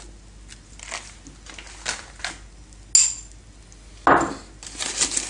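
Kitchen handling sounds: faint ticks and rustles, then a metal spoon clinks sharply once on the cooking pot, followed about a second later by a duller knock. Near the end a packet starts rustling and crinkling.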